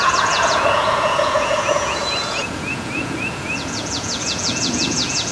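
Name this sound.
wild turkey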